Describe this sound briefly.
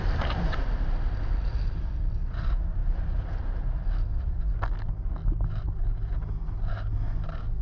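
Wind rushing and buffeting on a body-worn camera's microphone while riding a kite-pulled hydrofoil board at speed, a steady low rumble with water hissing past. A few sharp slaps or knocks stand out.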